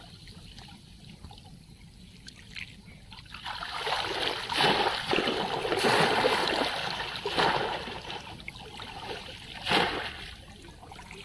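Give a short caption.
Shallow water splashing and sloshing as hands grope and a body wades through it, in irregular swells with a few quieter lulls.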